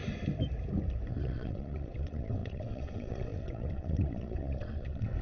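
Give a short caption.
Underwater ambience picked up by the camera: a steady low rumble and water noise.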